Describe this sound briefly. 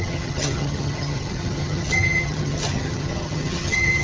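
IC fare-card reader on a Tokyu Setagaya Line 300 series tram beeping as passengers touch their cards.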